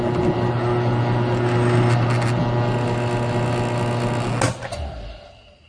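Grizzly G1007 mill-drill running steadily as a step drill bit bores through the side of an exhaust pipe. A sharp click about four seconds in, then the motor winds down and fades.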